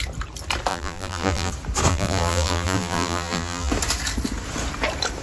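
Burbot thrashing at the surface of an ice-fishing hole, splashing water and slush: an irregular run of small splashes and knocks.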